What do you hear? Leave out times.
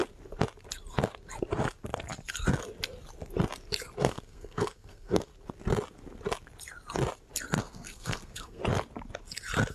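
Refrozen shaved ice being bitten and chewed: a steady run of sharp, crunchy bites and chews, one after another, with no pause.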